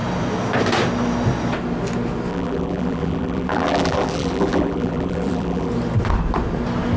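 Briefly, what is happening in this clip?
Aluminium sheet pans clattering and scraping as they are handled and slid onto the wire racks of a stainless steel refrigerator.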